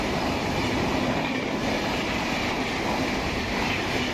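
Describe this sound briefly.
Indian Railways express train passing through a station at speed.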